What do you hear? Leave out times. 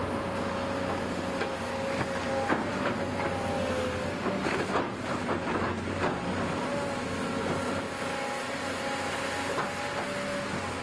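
Tracked hydraulic excavators working in wet clay.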